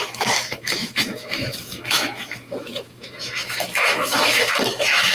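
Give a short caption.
Disposable nitrile exam gloves being pulled onto the hands: rubbery rustling and stretching with scattered snaps.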